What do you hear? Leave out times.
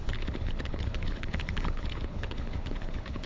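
Steady fast typing on a Zoom75 gasket-mounted custom keyboard with a flex-cut polycarbonate plate and hand-lubed Gazzew U4 silent tactile switches: a continuous stream of soft, quiet keystrokes.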